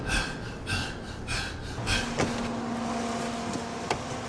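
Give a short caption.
A car passing.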